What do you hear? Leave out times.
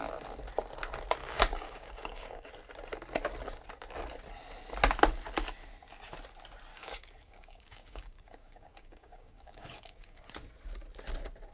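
Wrapper tearing and crinkling as a sealed box of baseball cards is opened, with foil card packs crinkling and clicking as they are handled and taken out, in a series of irregular crackles.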